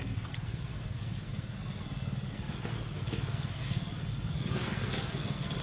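Steady low rumble of outdoor background noise, with scattered faint clicks and a short rustle about four and a half seconds in.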